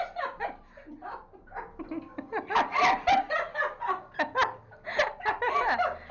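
A woman laughing hard in repeated bursts, mixed with a little talk.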